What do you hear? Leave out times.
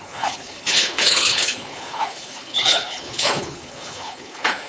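Hands rubbing and rolling oiled semolina grains for berkoukes against each other and the bowl.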